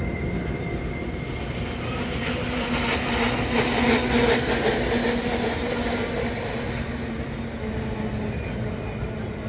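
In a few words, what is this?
passenger train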